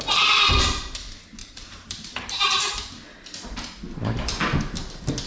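A Nigerian Dwarf goat kid bleating loudly twice: one call right at the start, another about two and a half seconds in.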